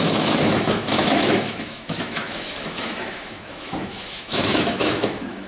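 Scissors slitting the packing tape along a cardboard box's seam: a scraping, tearing noise for about two seconds. About four and a half seconds in come a few short rips as the tape and box flap are pulled open.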